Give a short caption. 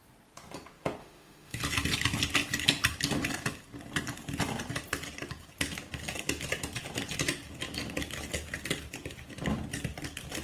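Metal fork and spoon stirring in a glass bowl, a quick run of clicking taps and scrapes against the glass as flour is worked into a milk-and-yeast mixture to make dough.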